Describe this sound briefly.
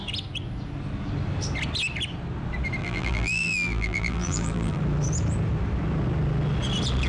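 Orange-headed thrush singing in full voice.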